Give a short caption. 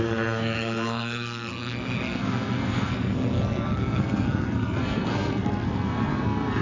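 Autocross race cars running flat out on a dirt track, engines revving up and down as they pass through the bend.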